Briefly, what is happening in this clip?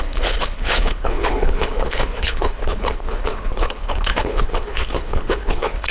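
Close-miked biting and chewing of crumb-coated, deep-fried food on bamboo skewers (Chinese zha chuan), a dense, irregular run of crisp crunches.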